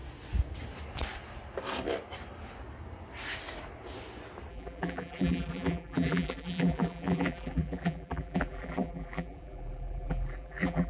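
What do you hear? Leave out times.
Hard plastic clicking, knocking and snapping as a battery terminal cover and the plastic covers around the car battery are handled and fitted. The clicks come irregularly, in several short flurries.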